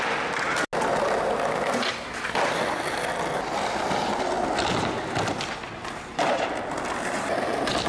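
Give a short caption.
Skateboard wheels rolling over concrete, with a few sharp knocks of the board against the ground.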